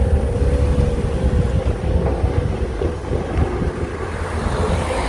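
A box van's engine running as it pulls away over the crossing, under heavy wind noise buffeting the microphone, with a steady low hum.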